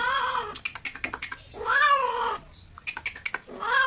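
A cat yowling during mating: three long drawn-out calls, each rising then falling in pitch, with sharp clicks in between.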